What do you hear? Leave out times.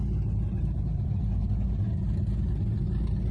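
Twin engines of a Fountain 35 Lightning powerboat idling at the dock: a loud, steady low rumble.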